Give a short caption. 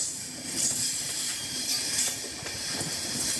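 Indian Railways passenger coaches rushing past close by: wheels clattering over the rail joints with metallic squealing.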